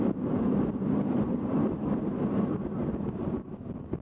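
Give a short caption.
Wind buffeting the microphone out of the open window of a moving Bernina line train, over the train's rumble on the track; the gusts come and go unevenly.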